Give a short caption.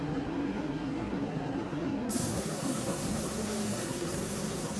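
Paint spray gun hissing as it lays down the first coat of paint.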